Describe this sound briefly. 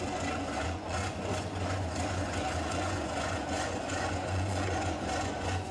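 Diesel engine of a Tatra 815 six-wheel-drive trial truck running steadily at low revs while the truck crawls, heavily tilted, over a steep mud slope.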